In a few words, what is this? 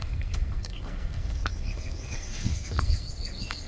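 bird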